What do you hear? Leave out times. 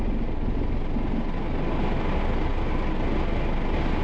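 Wind and tyre noise inside the cabin of a Tesla Model 3 Performance at full throttle, with a faint steady whine from the electric drive.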